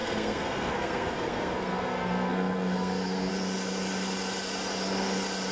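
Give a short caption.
Nissan R32 Skyline's turbocharged RB20DET straight-six at racing speed, its revs rising and falling through corners and straights.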